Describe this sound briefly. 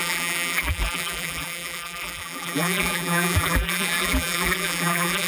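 Yamaha Nytro RTX snowmobile's four-stroke triple engine racing under hard throttle, heard from the rider's seat over wind and track noise.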